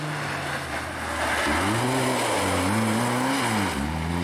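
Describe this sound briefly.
Two rally car engines in turn at a hairpin. A Renault Twingo accelerates away with rising revs and a couple of upshifts.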